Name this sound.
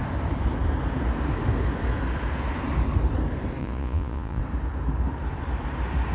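traffic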